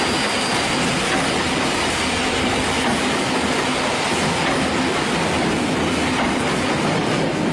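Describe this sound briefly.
Hexagonal wire mesh (gabion) weaving machine running, a loud, steady metallic clattering rattle as it twists and weaves wire into mesh.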